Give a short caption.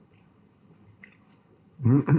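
Stout poured from a can into a tilted glass, almost inaudible apart from a couple of faint clicks.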